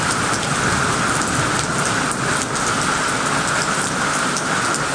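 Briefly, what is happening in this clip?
Heavy rain pouring steadily onto tree leaves and a tiled roof.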